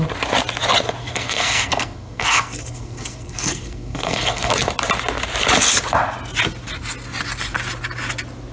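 Sheets of thin calligraphy paper rustling and crinkling in irregular bursts as they are handled and shifted, with one sharp tap about two-thirds of the way through.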